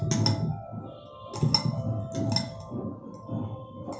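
Metal spoon clinking against a glass bowl as fresh cream is beaten by hand: irregular sharp clicks, a couple in quick succession, with soft stirring between them.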